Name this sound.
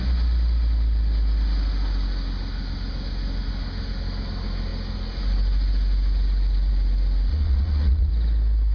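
car engine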